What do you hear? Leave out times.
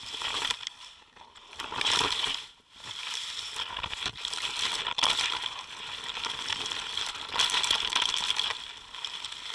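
Water rushing and crackling against an underwater camera housing as it is towed along the seabed on a trolling line.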